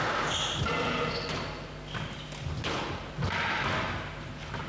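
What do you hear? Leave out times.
Squash rally: the ball cracking off rackets and the walls of a glass court, about five sharp hits spaced irregularly, each with a short echo.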